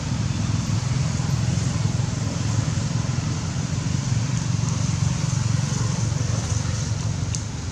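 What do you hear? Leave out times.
Steady outdoor rumble of vehicle traffic, with indistinct background voices.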